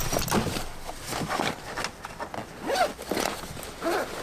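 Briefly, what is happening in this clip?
A run of clicks, knocks and rattles from gear being handled on a pickup truck.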